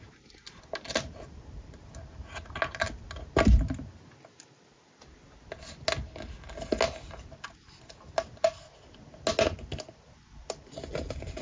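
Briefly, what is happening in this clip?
Thin clear plastic candy tray crinkling and clicking in short, irregular crackles as fingers pry gummy pieces out of it and peel a long gummy strip free, with a few sharper snaps of the plastic.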